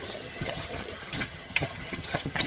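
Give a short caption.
Several people's footsteps crunching and stones clattering underfoot on a loose rocky path as they carry a stretcher, in many irregular knocks, with faint voices underneath.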